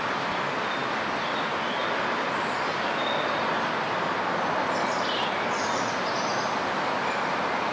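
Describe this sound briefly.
Steady rushing background noise.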